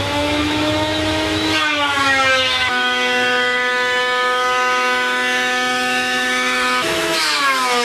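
Ridgid benchtop thickness planer running with a loud whine as red oak boards feed through. Its pitch drops about one and a half seconds in as the cutterhead takes the load, holds there, jumps back up briefly around six and a half seconds in as the board clears, then sags again with the next board.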